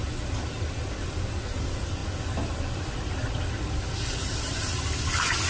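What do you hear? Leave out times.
Pork pieces sizzling as they sauté in a wok.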